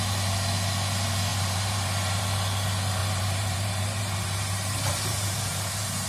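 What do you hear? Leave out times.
Diesel engine of a hydraulic excavator running at a steady, low hum while it digs a trench.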